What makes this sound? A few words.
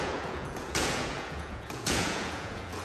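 squash ball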